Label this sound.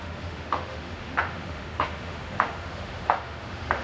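footsteps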